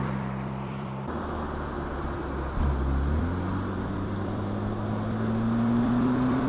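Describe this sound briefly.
Mercedes-AMG SL 43's 2.0-litre turbocharged inline four-cylinder engine pulling under acceleration. Its note climbs in pitch and drops back at gear changes.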